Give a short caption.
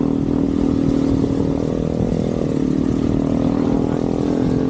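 KTM Duke 200's single-cylinder engine running at road speed.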